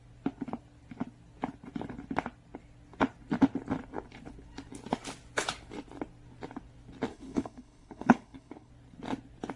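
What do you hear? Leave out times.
French bulldog gnawing and biting at the cap end of an empty plastic PET water bottle: irregular sharp crackles and clicks of the plastic under its teeth, over a low steady hum.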